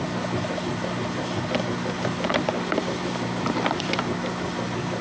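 Steady low machine hum, with a few light knocks or clicks between about two and a half and four seconds in.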